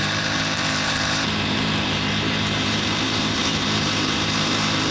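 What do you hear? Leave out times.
WLtoys 124018 RC truck's 550 electric motor and geared drivetrain whining as the wheels spin free in the air.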